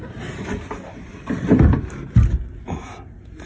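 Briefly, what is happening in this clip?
Hands working a boat's lead-acid battery loose: scattered knocks, clicks and scrapes at the terminals and clamp.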